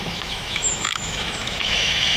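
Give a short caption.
Outdoor ambience.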